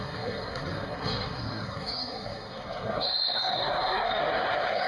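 A basketball dribbled on a gym floor, its bounces echoing in the hall, with players' and spectators' voices; the voices grow louder a little past halfway.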